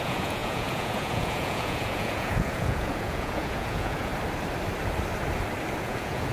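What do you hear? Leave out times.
Steady rushing of a shallow, rocky river flowing over stones, with irregular low rumbles of wind on the microphone.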